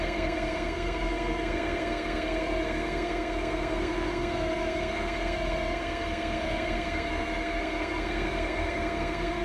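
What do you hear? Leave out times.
Small pen-turning lathe running steadily at about 2400 rpm, a steady motor whine that holds one speed throughout.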